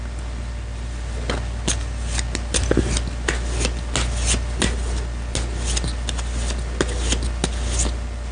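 Game cards being shuffled and handled by hand: an irregular run of crisp snaps and short papery slides that starts about a second in and stops shortly before the end.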